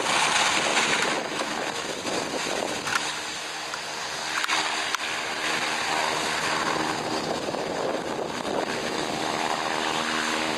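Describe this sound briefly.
Twin PT6A turboprop engines of a Beechcraft King Air C90GTi running on the ground, a steady turbine whine with propeller hum.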